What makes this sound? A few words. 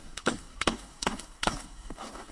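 hammer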